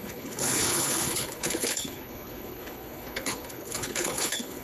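Mitsubishi 1/4-inch split-needle-bar double-needle industrial sewing machine running in short bursts, with clusters of sharp clacks from its mechanism, twice. Just before, the fabric being handled under the needles gives a brief rustling rush.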